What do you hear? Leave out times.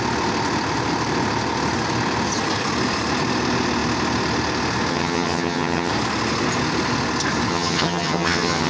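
Automated side-loader garbage truck running, its engine and hydraulic lift arm working as the arm dumps a cart.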